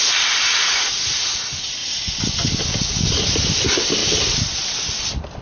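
Air hissing steadily out of a nail puncture in a light-truck tire's shoulder while a Dynaplug insertion tool is worked into the hole. The hiss cuts off suddenly about four and a half seconds in, as the plug is pushed into the hole, with light scraping of the tool against the rubber.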